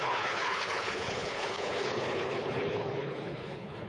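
Jet noise from a formation of BAE Hawk T1 jets flying overhead: their Adour turbofans make a steady, loud rushing noise that eases slightly toward the end.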